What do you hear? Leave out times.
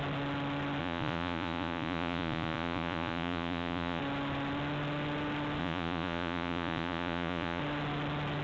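Electric 1400kv brushless outrunner motor and propeller of an RC airplane running in flight, heard close up from the onboard camera: a loud steady drone over rushing air noise.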